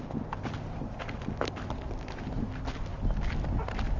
the horn is heard! goodbye! see you!
Glorieta, NM, USA, 28 June 2018